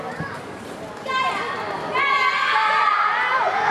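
High-pitched young voices shouting and cheering from the sidelines: a short call about a second in, then louder, longer shouting from about two seconds on.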